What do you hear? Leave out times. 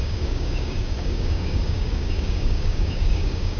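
Outdoor background: a steady low rumble, with a few faint bird chirps now and then.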